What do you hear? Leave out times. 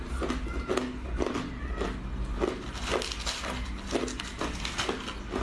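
Close-up crunching of frosty, crumbly ice being bitten and chewed.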